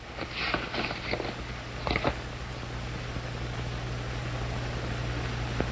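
A folded paper letter rustling and crackling briefly as it is handled. A steady low hum with hiss runs beneath it and carries on after.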